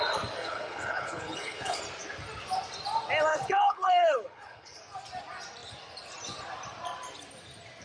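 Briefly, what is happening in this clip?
Basketballs bouncing on a hardwood gym floor, with indistinct voices echoing around a large gym.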